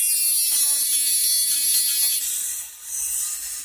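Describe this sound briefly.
Handheld rotary engraving tool with a small burr bit running at high speed and cutting into a titanium knife clip.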